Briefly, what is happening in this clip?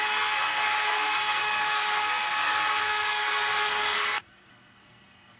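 A compact trim router cuts along the edge of a douglas fir board.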